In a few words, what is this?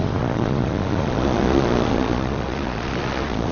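wind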